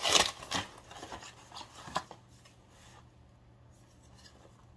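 A package being opened by hand: a run of rasping, rustling strokes over the first two seconds ending in one sharp one, then only faint handling.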